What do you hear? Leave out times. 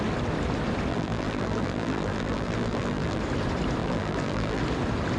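Steady rush of shallow water flowing and rippling over stones.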